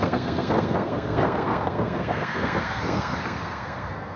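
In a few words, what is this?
truck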